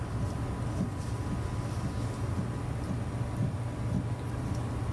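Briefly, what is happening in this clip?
Steady low mechanical hum with a thin high tone over it, from an appliance running in the room.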